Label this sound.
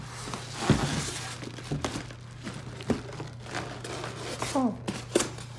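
plastic bag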